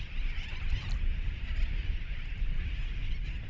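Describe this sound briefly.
A large flock of seabirds calling all at once: a dense, continuous clamour of many overlapping cries over a steady low rumble.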